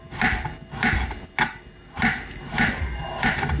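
Kitchen knife chopping peeled fresh ginger on a wooden cutting board: about six crisp chops at an even pace, roughly one every half second or so.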